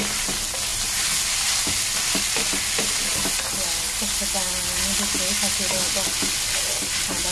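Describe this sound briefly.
Chowmein noodles, vegetables and sukuti sizzling in hot oil in a pan while being stirred and tossed with a spatula: a steady frying hiss broken by irregular scrapes and taps of the spatula against the pan.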